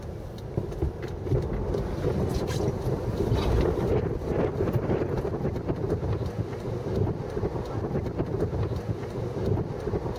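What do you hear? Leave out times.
A car's engine and road noise heard from inside the vehicle.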